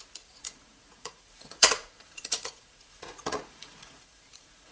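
Small sharp clicks and clinks of a die-cast toy truck's metal and plastic parts being handled and pulled apart, with the loudest click about one and a half seconds in.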